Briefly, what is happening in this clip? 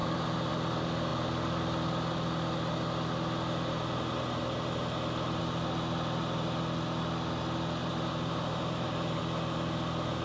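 Light aircraft's engine and propeller drone heard inside the cabin in flight: a loud, steady hum with no change in speed.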